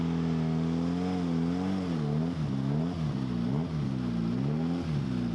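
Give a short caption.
Rally car engine revving in repeated throttle blips.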